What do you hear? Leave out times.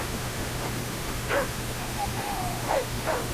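Dog yipping and whining faintly: about a dozen short, high calls scattered through, some sliding down in pitch.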